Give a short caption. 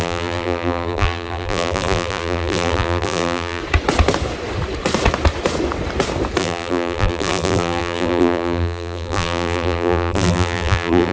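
Aerial fireworks barrage: shells launching and bursting in quick succession, a dense, irregular run of sharp bangs and crackles over a low rumble.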